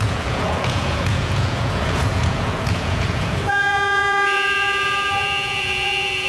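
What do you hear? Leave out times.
Gym ambience with a hum of voices and scattered sharp knocks.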